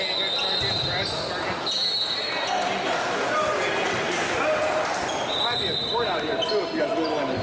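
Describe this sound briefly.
Basketball game in a large gym: the ball bouncing on the hardwood floor and sneakers squeaking briefly several times, under echoing chatter and shouts from players and spectators.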